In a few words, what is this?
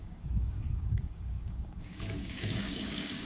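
water tap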